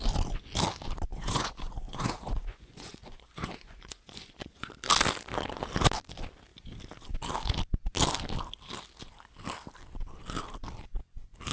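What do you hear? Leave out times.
Potato chips being bitten and chewed close to a headset microphone.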